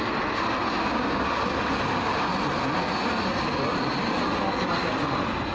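Airbus A400M Atlas's four turboprop engines with eight-bladed propellers, running loud and steady as the aircraft passes low overhead, with a faint high whine over the drone.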